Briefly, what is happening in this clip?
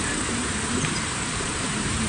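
Outdoor ambience: a steady high insect drone with a few faint bird chirps over a low, even rumble.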